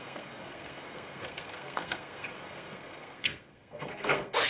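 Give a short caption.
A steady rushing background noise.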